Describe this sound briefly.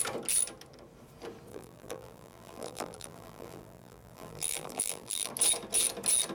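Socket ratchet clicking as a bolt is turned.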